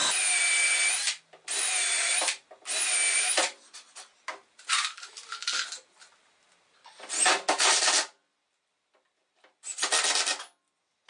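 Power drill driving a row of screws through a glued block into plywood, run in a series of short bursts with a steady whine. The first three bursts last about a second each, then shorter ones follow with pauses between.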